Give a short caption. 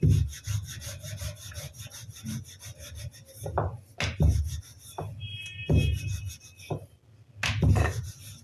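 Wooden rolling pin rolling out a round of dough on a granite surface: uneven back-and-forth rubbing strokes, with a few sharp knocks of the pin on the stone.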